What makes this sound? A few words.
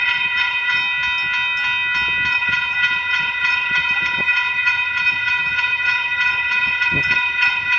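crossing bell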